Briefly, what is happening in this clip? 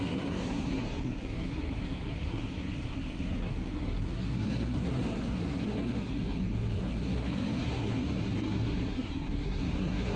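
City road traffic heard from a moving vehicle: a steady engine hum that rises and falls in pitch as the vehicle speeds up and slows, over a constant wash of traffic noise.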